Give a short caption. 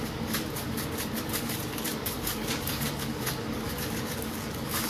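Dry seasoning shaken from a plastic bag pattering onto raw chicken pieces in a bowl, heard as many faint, irregular small ticks along with the bag's crinkle, over a steady low hum.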